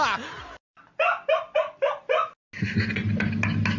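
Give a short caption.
A person laughing in about five short, evenly spaced bursts, between stretches of voice.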